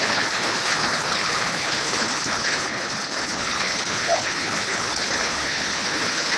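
Hail and heavy rain pelting down, a dense, steady hiss of hailstones and drops striking the ground and surfaces.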